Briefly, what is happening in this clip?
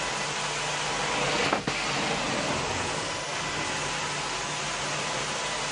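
Carpet-cleaning extraction wand sucking water and air out of the carpet with a steady rushing hiss.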